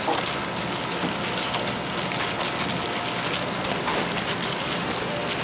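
Hot oil crackling steadily in a deep fryer, with a couple of sharp knocks, one just after the start and one at the end.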